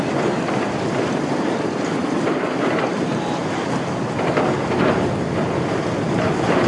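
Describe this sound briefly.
Steady low mechanical rumble with a rushing wash of noise and no clear pitch, the running of engines.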